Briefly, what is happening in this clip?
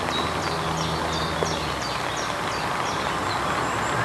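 A small songbird singing faintly.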